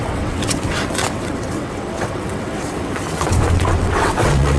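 Plastic wrapping around a canvas painting crinkling and rustling in scattered crackles as the painting is handled, over a low rumble that grows stronger about three and a half seconds in.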